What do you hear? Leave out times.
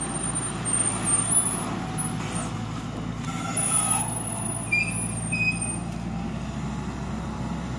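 Hitachi Zaxis 130 amphibious excavator's four-cylinder diesel engine running steadily while the machine digs, with short thin high-pitched squeals now and then.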